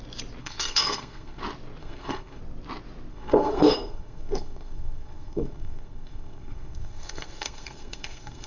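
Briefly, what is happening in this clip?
A spoon clinking in a bowl and crunchy chewing of a mouthful of food.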